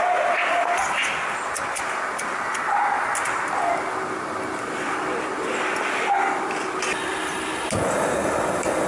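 Light metal clicks and rattles of a compact folding camping gas stove and metal grill parts being unpacked and unfolded, with a sharper click about seven and a half seconds in and another a second later. A few faint short calls sound in the background.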